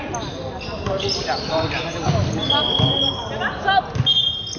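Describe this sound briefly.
Basketball game in a large, echoing indoor gym: the ball bouncing on the hardwood court, with players' and onlookers' voices calling out.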